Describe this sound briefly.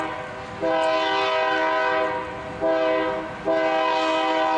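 Diesel freight locomotive's multi-chime air horn sounded for a grade crossing, in a long run of long blasts with short breaks.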